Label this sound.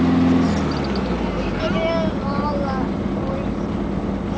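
car engine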